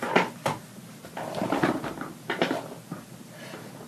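Handling noise from small plastic craft items: a few light clicks and taps, with a short stretch of soft rustling in the middle, as a loom hook and rubber bands are handled.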